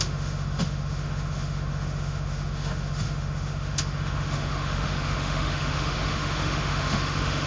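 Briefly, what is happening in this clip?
Kohler diesel generator running with a steady hum.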